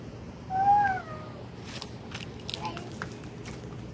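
A cat meows once, a drawn-out call that rises and then falls, about a second in. It is followed by a few light clicks and taps.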